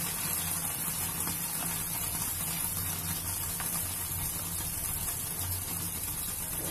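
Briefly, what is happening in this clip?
Egg-dipped rice and vegetable cutlets sizzling as they shallow-fry in hot oil in a frying pan.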